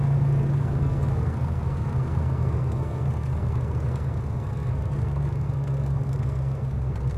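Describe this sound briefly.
Cabin sound of a 1935 Rolls-Royce 20/25's straight-six engine and drivetrain while driving: a steady low rumble.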